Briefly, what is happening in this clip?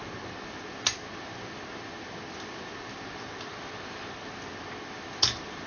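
Sparse small metallic clicks of a hook pick working the pin tumblers inside a brass Abus 65CS/50 padlock.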